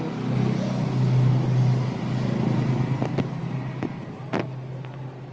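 A road vehicle's engine running close by with a steady low hum that swells and then fades away, as when a vehicle passes on the street. A few sharp clicks sound over it in the second half.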